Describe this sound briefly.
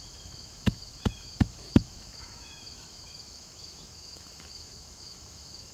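A steady, high, pulsing drone of insects.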